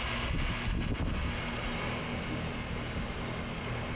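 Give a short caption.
A 2003 Bryant Puron (533G) air-conditioner condensing unit starting up.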